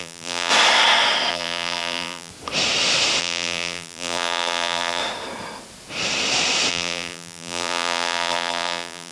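A woman's slow, deep breathing, heard close on a clip-on microphone: about six long breaths in and out, each a soft rushing hiss of about a second and a half, with short pauses between them, as she holds a side plank.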